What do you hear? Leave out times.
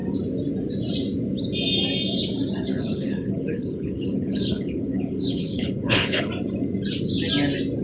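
Small birds chirping and trilling again and again over a steady low background hum.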